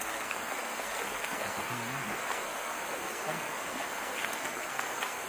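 Steady rushing of a stream flowing over stones.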